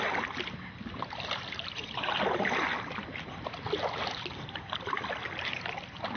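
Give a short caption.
Kayak paddle strokes in calm river water.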